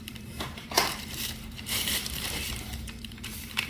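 Packaging crinkling and rustling as items are handled and lifted out of a box, with a sharper crackle about a second in.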